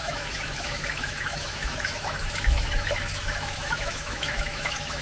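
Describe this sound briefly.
Steady trickle of water falling from a concrete pipe into a shallow rocky pool, with a few soft low bumps.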